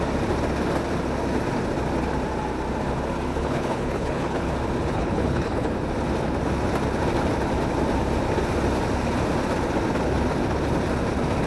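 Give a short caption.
Drift kart running on track, heard from a camera mounted on the kart: a loud, steady drone of motor and tyre noise with no sharp revving.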